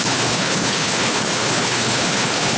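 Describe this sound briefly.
Steady hiss of the hall's microphone and recording system.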